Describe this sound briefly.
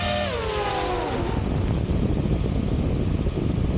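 DJI FPV drone's propellers and motors whining at a steady pitch as it hovers, picked up by a camera mounted on the drone itself.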